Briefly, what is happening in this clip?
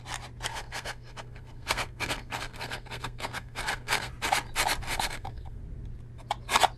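A cardboard box of Redheads extra-long wooden safety matches being handled, giving clusters of sharp clicks and rattles over a faint steady hum.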